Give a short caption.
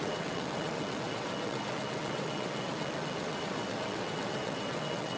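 Car engine idling steadily during an alternator output test with the headlights, wipers and other electrical loads switched on. A thin, steady high tone runs on top of the engine noise.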